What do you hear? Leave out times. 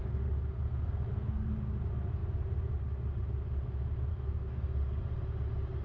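Vehicle engine running steadily, a continuous low rumble.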